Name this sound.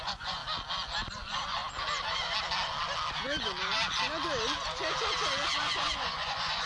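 goose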